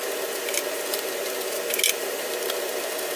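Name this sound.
hand tools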